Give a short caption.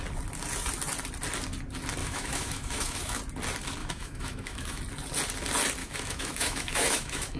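Thin brown wrapping paper crinkling and crackling under fingers as a sticker stuck over it is picked at and peeled off.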